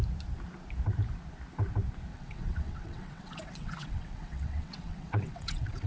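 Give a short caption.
Small wooden outrigger boat drifting on calm water: irregular low bumps and lapping against the hull, with a few short rustling scrapes from working the jigging rod and reel.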